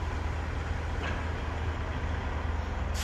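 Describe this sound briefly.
Heavy diesel engines of a mobile crane and semi trucks running at idle: a steady low rumble.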